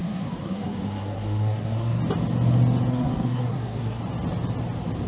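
Car engine pulling away and accelerating at low speed. A low hum builds to its loudest about two and a half seconds in, then eases a little.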